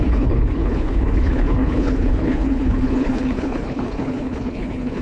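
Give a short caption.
Mountain bike rolling down a dirt trail: wind buffeting the microphone and tyres running over the dirt, with a few sharp clicks and rattles from the bike.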